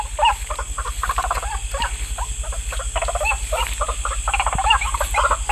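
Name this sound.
frog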